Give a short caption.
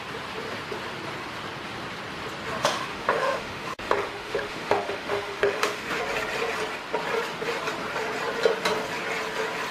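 A metal ladle stirring and scraping in an aluminium pot of hot, sizzling liquid on a portable gas stove, with irregular clinks against the pot.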